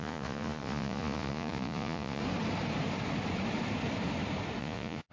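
Steady rush of river water tumbling over rock ledges in small rapids. It cuts off abruptly near the end.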